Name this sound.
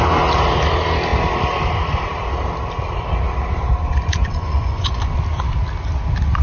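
cast net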